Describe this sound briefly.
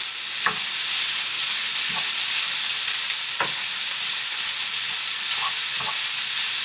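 Sliced onion and bacon bits sizzling steadily in a frying pan while a wooden spatula stirs and scrapes them, with scattered clicks of the spatula against the pan that come in a quicker run late on.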